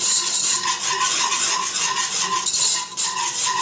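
Wire whisk beating custard powder into hot milk in a nonstick saucepan: a fast, continuous scraping and rattling of the whisk wires against the pan, in quick strokes about three a second.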